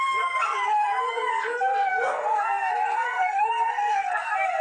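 Husky howling: long, wavering howls that slide slowly up and down in pitch with hardly a break.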